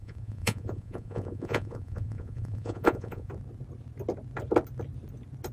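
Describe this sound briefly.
Small flathead screwdriver unscrewing the screws of a toggle light switch's wall plate: faint, irregular metal clicks and scrapes, over a low steady hum.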